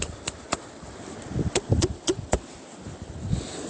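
A glass soju bottle slapped and tapped by hand before opening: sharp clicks, three in quick succession in the first second and four more around two seconds in. Near the end, the liquid sloshes as the bottle is shaken and swirled to spin a vortex inside it.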